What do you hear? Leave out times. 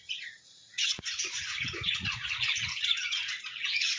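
A flock of budgerigars chattering.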